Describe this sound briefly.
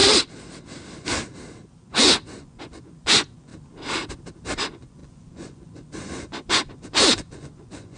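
A person crying.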